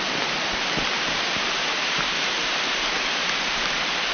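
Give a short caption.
Steady hiss of rain falling on the forest canopy and undergrowth, with an occasional faint tick of a single drop.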